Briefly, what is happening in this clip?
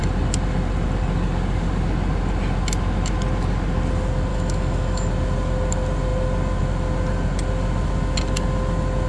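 Tractor engine idling steadily.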